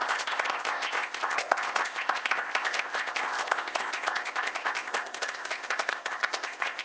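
Applause from a small audience of children and adults, many hands clapping steadily in quick, overlapping claps.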